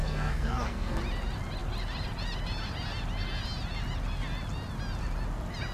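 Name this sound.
bird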